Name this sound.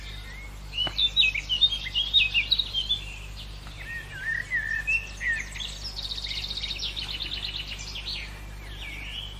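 birds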